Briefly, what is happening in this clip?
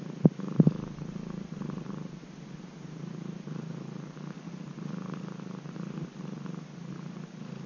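Domestic cat purring steadily, picked up with the microphone held very close.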